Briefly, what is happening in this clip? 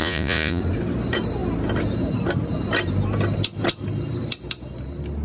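Metal tools and engine parts clinking and tapping irregularly, a dozen or so sharp metallic clicks over a low steady hum.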